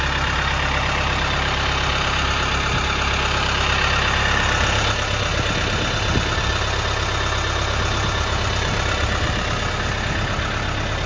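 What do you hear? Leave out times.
A 1979 Land Rover 109 Series III Santana's engine idles steadily.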